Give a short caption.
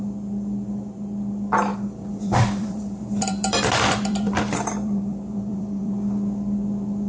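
Metal kitchen utensils (a knife, a cake server and a spatula) clinking and knocking against a plate while a cake is sliced into two layers and the top layer is lifted off.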